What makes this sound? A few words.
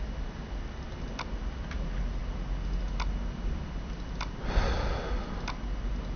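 computer mouse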